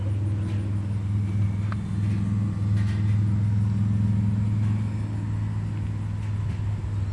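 A car engine idling, a steady low hum.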